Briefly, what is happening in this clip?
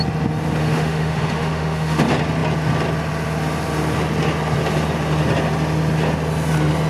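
Kubota rice combine harvester running steadily as it harvests: a constant engine drone with the clatter of the cutting and threshing gear.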